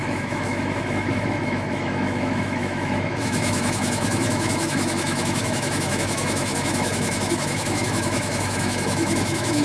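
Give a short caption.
Power sander running steadily and sanding the car's bodywork: a constant motor hum under a scratchy hiss.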